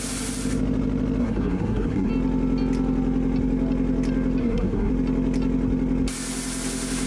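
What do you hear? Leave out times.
Subaru WRX STI's turbocharged flat-four, fitted with an FP Blue turbo and running on E85, idling steadily after a cold start.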